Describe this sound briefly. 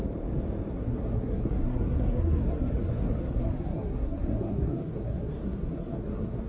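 Motorcycle engine running at a steady cruise, with wind and road rumble.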